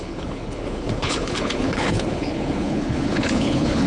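A few sharp clicks and knocks of handling and movement as someone settles into a car's driver's seat, over the steady rush of the cabin air-conditioning fan.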